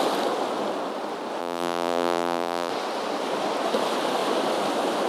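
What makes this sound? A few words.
ocean waves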